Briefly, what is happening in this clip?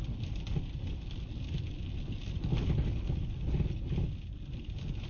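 Inside a truck's cab driving a wet gravel road: a steady low rumble of tyres and engine, with rain hissing on the windshield.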